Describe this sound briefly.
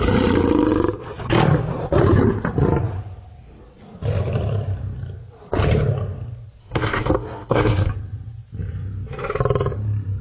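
Lion roaring bout: a few short calls.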